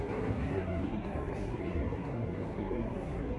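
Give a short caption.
Kawasaki R211A subway car running at speed through a tunnel, heard from inside the car: a loud, steady rumble of wheels on rail with a few faint clicks.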